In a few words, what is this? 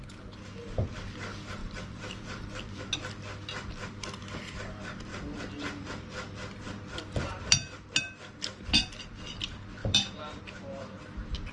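spoon and plate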